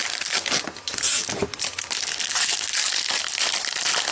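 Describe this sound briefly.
Foil trading-card pack wrappers being handled, torn open and crinkled by hand, a near-continuous crackly rustle that briefly stops a few times.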